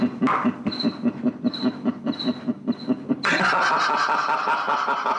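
A man laughing in short rhythmic bursts, about five a second, which turn louder and more continuous about three and a half seconds in.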